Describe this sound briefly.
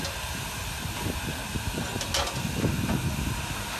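LNER Thompson Class B1 steam locomotive hissing steam steadily.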